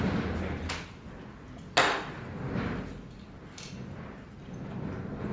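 Handling and movement noise close to the microphone: rustling swells with a click about a second in and one sharp knock about two seconds in.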